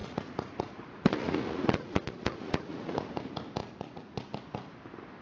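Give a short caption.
Many fireworks going off at once.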